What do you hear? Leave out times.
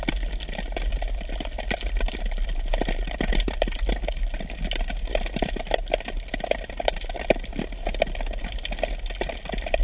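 Underwater ambience picked up by the diving camera.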